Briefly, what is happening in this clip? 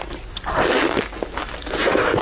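Close-miked biting, crunching and chewing of a crisp pan-fried stuffed flatbread, with a steady stream of small crackles and a few louder bites.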